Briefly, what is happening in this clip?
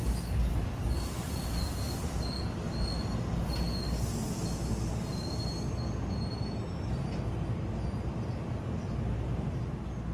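NJ Transit MultiLevel bilevel passenger coaches rolling past on the track: a steady rumble of wheels on rail.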